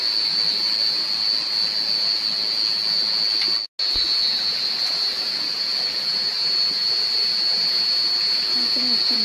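Night insects trilling in one steady high-pitched drone over a constant hiss, cut off for a moment about three and a half seconds in.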